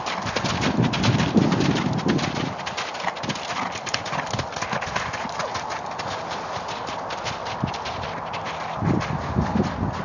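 A horse's hooves beating fast and evenly at a canter on wet, muddy ground and slush. Twice a lower rumble swells up for a second or two.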